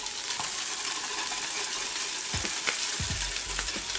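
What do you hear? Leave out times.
Salmon fillets sizzling steadily in butter in a frying pan, with a wire whisk clicking against a small saucepan as a cream-and-butter sauce is whisked.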